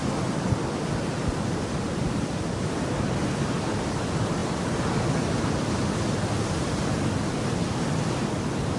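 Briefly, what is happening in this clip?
Steady rushing noise of surf on a beach, without distinct single waves standing out.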